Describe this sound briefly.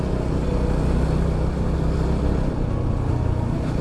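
Motorcycle engine running steadily as the bike is ridden along a road, with no revving or sudden events.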